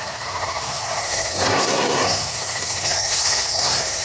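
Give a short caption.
An electric motor driving an HTP high-pressure washing pump runs with a steady hum, while the high-pressure water jet from the spray hose hisses against the shed floor, swelling into several loud bursts of spray.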